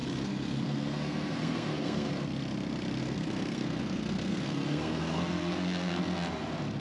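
Small gasoline engine of a kid-sized mini Jeep running steadily as it drives across grass, easing off a little near the end.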